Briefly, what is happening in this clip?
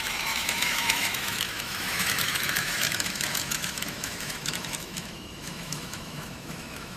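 N-scale model tram running past close by: its small electric motor and wheels rattle along the track, with rapid clicking as the wheels cross rail joints and points.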